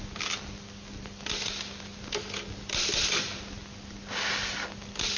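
Sharp, separate clicks, about seven of them unevenly spaced, some in quick pairs, over a low steady hum. A soft hiss rises and fades about four seconds in.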